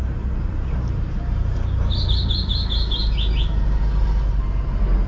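A bird calls a quick run of about seven high chirps, the last few dipping slightly lower, over a steady low rumble.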